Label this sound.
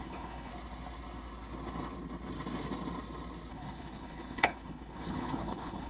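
hum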